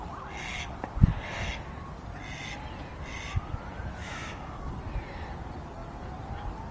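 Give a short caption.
An emergency-vehicle siren wailing faintly.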